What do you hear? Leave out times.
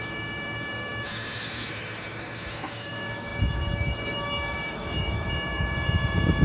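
Steady machine hum with several high steady tones from the vacuum-pump and leak-detector setup.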